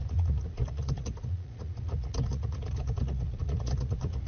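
Typing on a computer keyboard: a fast, uneven run of key clicks as a line of text is entered.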